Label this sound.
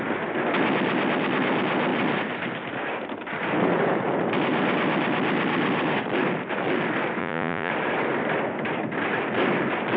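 gunfire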